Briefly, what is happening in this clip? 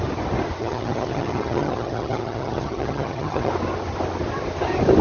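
Steady low engine hum of a river sightseeing boat under way, with wind rushing over the microphone.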